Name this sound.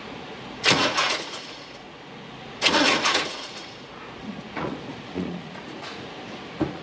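starter motor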